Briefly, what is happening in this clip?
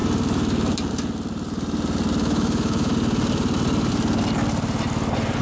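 1983 John Deere 214 garden tractor's single-cylinder Kohler engine running steadily and smoothly while the tractor is driven.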